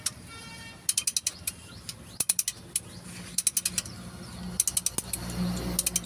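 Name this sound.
ratchet wrench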